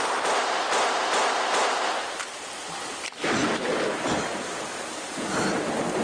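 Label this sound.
fire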